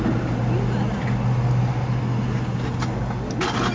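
Steady low hum of a car idling, heard from inside the cabin, with one short sharp click or knock near the end.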